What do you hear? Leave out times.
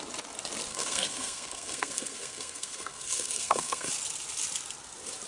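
Dry thistle stalks and a cardboard box rustling and crackling as they are handled in gloved hands, in irregular bursts.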